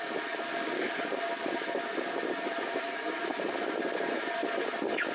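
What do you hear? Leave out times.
Steady hum of an electric fan running, with faint scattered clicks.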